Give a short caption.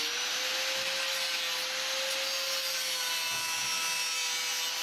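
Electric angle grinder running continuously, its disc grinding a steel strip. The motor's steady whine sags slightly in pitch a few times as the disc is pressed into the metal.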